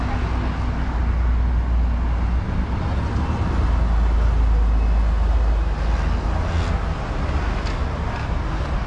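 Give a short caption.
Street traffic: motor vehicles passing with a steady low engine rumble that swells and eases.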